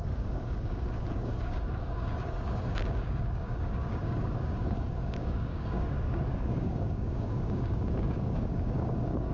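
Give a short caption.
Heavy, steady wind buffeting on the camera microphone, caused by the air rushing past on a fast downhill bicycle ride, with a constant low rumble.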